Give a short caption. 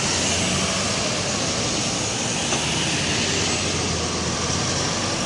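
A motorcade of vehicles, including a fire truck and white vans, driving past close by: engines running and tyres on the road in a steady traffic rumble.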